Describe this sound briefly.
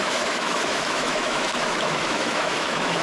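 A mountain river or stream flowing with a steady, even rushing. A few short sharp sounds rise above it.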